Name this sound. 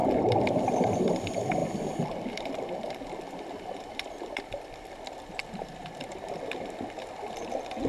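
scuba bubbles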